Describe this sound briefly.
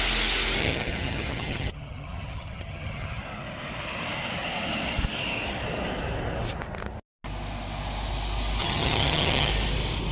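Articulated lorries driving past close by, diesel engine rumble and tyre noise swelling as each one passes, broken by short dropouts where the takes are cut together.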